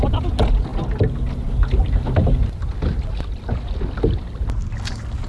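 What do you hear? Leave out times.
Handling noise on a small boat: irregular clicks, taps and rustles of hands working a pippi shell and baiting a hook, over a low rumble of water and wind.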